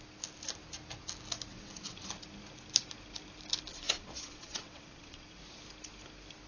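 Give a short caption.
Hands handling a paper card topper and a plastic case while fitting foam adhesive dimensionals.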